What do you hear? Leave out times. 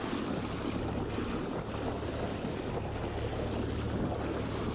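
Scattered knocks and small splashes of a fish in a water bucket on a boat deck.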